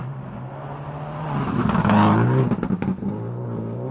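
Rally car passing at speed on a gravel stage: the engine revs climb to a loud peak about two seconds in, then drop as it goes by, with several sharp cracks during the pass. Near the end another engine runs steadily.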